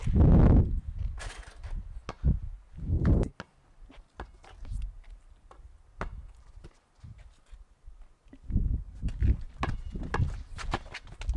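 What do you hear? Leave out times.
A basketball bouncing on a concrete driveway and sneakers scuffing, heard as irregular knocks throughout.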